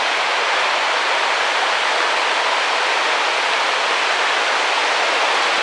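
A steady, even rushing noise with no distinct knocks, clicks or tones.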